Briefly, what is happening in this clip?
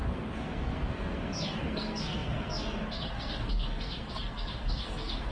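Steady road and wind noise from a moving ride.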